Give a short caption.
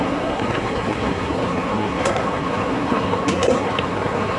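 Curry simmering in a metal pan on an induction cooker, with a steady high whine from the cooker running under the bubbling. A few short knocks of a wooden spatula against the pan.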